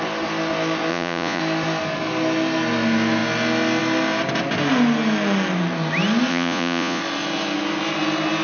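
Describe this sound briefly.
BMW drift car doing a long burnout: the engine is held at high revs with the rear tyres spinning and squealing.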